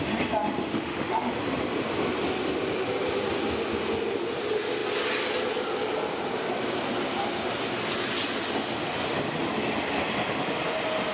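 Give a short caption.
JR West 201 series electric train pulling out, its motors giving a rising whine as it accelerates, with wheels clacking over rail joints.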